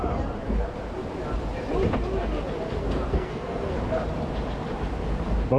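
Log flume boat moving along its water channel: a steady low rumble with rushing water, and faint voices in the background.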